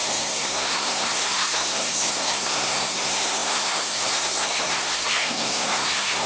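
Hose spraying a steady stream of water with an even, continuous hiss, rinsing a sprayed-on degreaser off.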